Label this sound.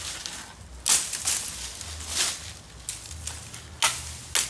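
bamboo branches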